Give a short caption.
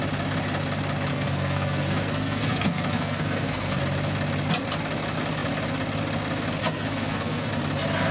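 Diesel engines of a JCB 3DX backhoe loader and a John Deere tractor running steadily at idle, a constant low drone.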